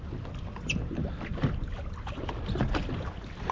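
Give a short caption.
Wind buffeting the microphone on an open fishing boat at sea, over a steady low rumble, with scattered light clicks and knocks.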